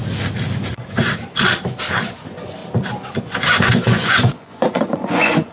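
Steel rebar scraping and knocking inside a plastic mould packed with cement mix as it is poked and worked into the mix, in a run of irregular rasping strokes. A short, loud voice-like sound near the end.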